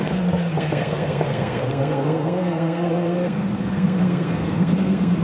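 Rally car engine at full stage speed, its pitch repeatedly rising and falling as the driver revs, lifts and shifts through the junction, with a change in the engine note about halfway through.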